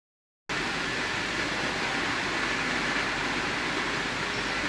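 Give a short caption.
Steady running noise of an industrial microwave drying tunnel, an even fan-like hiss with a faint steady whine.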